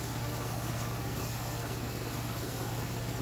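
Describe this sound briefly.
Small motor-driven water pump running steadily with a constant low drone, under the hiss and splatter of the pressure hose jet washing mud and gravel down a sluice.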